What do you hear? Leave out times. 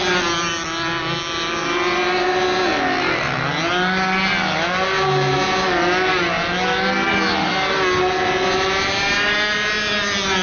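The two small model engines of a four-wing (quadruplane) control-line model plane running steadily as it flies in circles. Their pitch keeps rising and falling as the plane passes round the circle.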